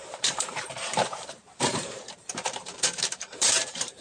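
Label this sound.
electric screwdriver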